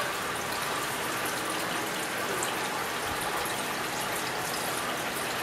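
Steady running and trickling water in a turtle aquarium, with faint drips, typical of the tank's filter circulating the water.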